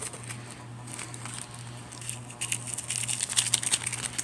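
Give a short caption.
Small plastic bags of diamond-painting drills being handled.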